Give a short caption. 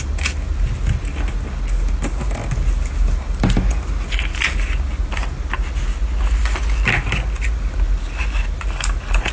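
Scissors snipping through thin vellum paper, mixed with the rustle and crinkle of the sheet being handled. Scattered short clicks run through it, with a few sharper ones.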